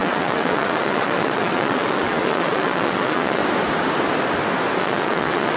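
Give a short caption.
A river flowing: a steady, unbroken rush of water.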